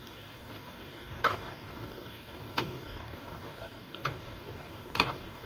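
Banana vadas deep-frying in hot oil in a stainless steel pan, a steady sizzle, with a metal spoon clinking sharply against the pan a few times as the vadas are turned over.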